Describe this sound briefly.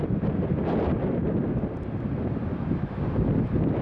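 Jet airliner engines running as a Boeing 787 taxis and lines up on the runway, heard through gusty wind noise on the microphone.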